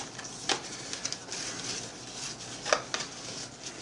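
A small paperboard takeout box being handled and opened, giving a few faint clicks and taps of cardboard, two close together about two and a half seconds in.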